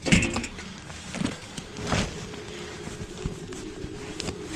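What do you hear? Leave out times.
Old padded clothing, fabric and plastic bags being pulled about and rustled by hand.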